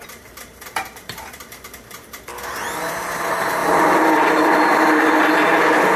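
A few light clicks, then a handheld immersion blender switches on about two seconds in, growing louder over a second or so and then running steadily as it blends egg whites and gelatin powder in a glass measuring jug.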